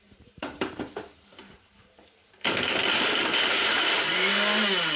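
A few clicks and knocks as a plastic lid is fitted onto a steel mixer-grinder jar, then about two and a half seconds in the electric mixer grinder starts abruptly and runs loud, grinding a thick paste of pitted dates. Near the end the motor's hum rises and then drops in pitch as it labours under the sticky load.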